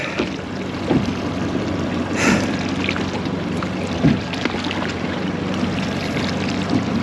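Water lapping and sloshing against a small boat's hull, with a faint steady hum underneath and a few sharp clicks and short splashes.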